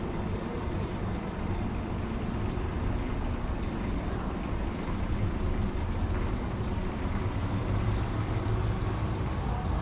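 Fire truck's diesel engine running steadily as the truck drives slowly along the street, under a wash of outdoor background noise.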